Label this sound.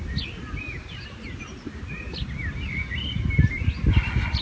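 birds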